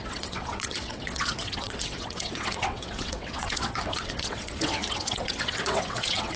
Kitchener Road, Takapuna, Auckland, New Zealand - pupuke wharf water
Water interacting with wharf on Lake Pupuke